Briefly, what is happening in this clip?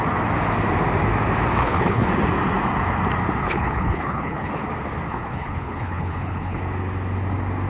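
Road traffic.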